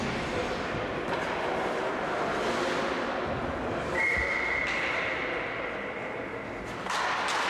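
Ice hockey rink noise during play: a steady rush of skating and play with sharp knocks of sticks, puck or boards, and a short steady whistle blast about three and a half seconds in, typical of a referee stopping play. The noise gets louder about six and a half seconds in.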